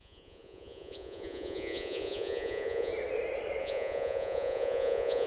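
Outdoor ambience fading in and growing steadily louder: a constant rushing background noise with birds chirping over it, short high chirps every second or so.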